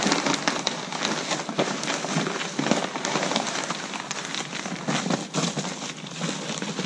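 A plastic padded mailer, a paper sheet and bubble wrap crinkling and rustling as they are handled and unwrapped: a busy run of small crackles.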